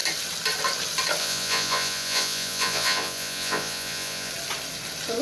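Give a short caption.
Sliced red onions frying in hot oil in an aluminium pressure cooker, with a steady sizzle.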